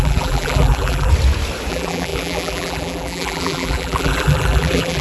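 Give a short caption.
Wind gusting against the microphone over the rush of sea surf.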